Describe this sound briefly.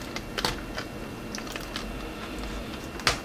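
Irregular light clicks and crackles of thin plastic backlight sheets and the LCD panel's plastic frame being handled and lifted apart by hand.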